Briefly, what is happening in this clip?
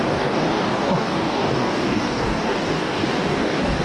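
Shallow mountain stream rushing over rocks and boulders: a steady, even rush of water.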